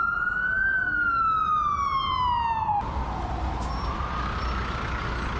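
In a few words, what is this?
siren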